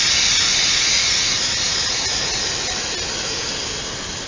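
Aerosol spray-paint can spraying: one long continuous hiss that slowly fades and stops just before the end.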